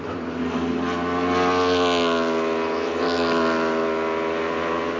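Wolf GB08 Thunder race car with a 1,000cc Aprilia RSV4 V4 superbike engine passing at speed, its engine note loudest about two seconds in and then dropping in pitch as it goes by.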